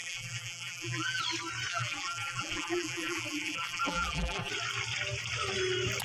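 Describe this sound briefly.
Papaya in coconut milk simmering in a pan, a steady bubbling sizzle, as a wooden spatula stirs it.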